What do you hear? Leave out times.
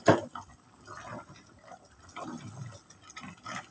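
A metal ladle stirring papaya leaves in a pot of boiling water: soft sloshing.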